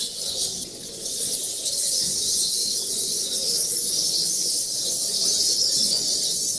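Loud, steady high-pitched hiss, with faint, indistinct sound lower down.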